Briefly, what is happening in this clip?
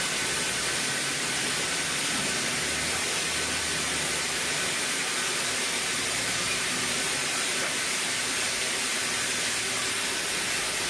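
Loud, steady din of sawmill machinery: a large log band saw (gergaji selendang) running without a break.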